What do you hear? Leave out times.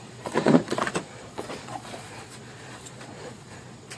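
Handling noises as a shop rag is worked in around the power steering pump.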